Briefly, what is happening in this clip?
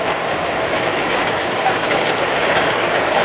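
O scale model diesel locomotive and passenger cars running along the track: a steady rolling hum of the running train with faint clicks.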